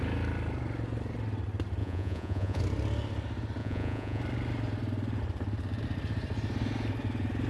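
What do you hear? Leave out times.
Quad bike (ATV) engine running steadily at low speed while crawling through dense brush, with a few sharp scrapes and cracks from branches.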